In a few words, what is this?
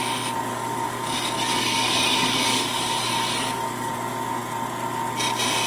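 wood lathe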